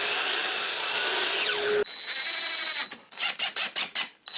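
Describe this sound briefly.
Scattered knocks and clatter of wood pieces come first.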